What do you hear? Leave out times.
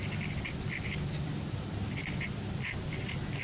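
Fine-tip marker pen writing on paper: a run of short, faint scratching strokes as words are written out.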